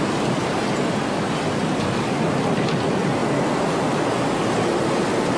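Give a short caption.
Tsunami floodwater rushing through a town street: a steady, loud wash of churning water, with a few faint knocks of debris in it.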